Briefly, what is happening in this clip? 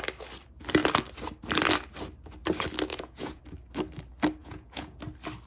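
Thick slime squished, stretched and pressed by hand: dense crackling squelches and small air pops.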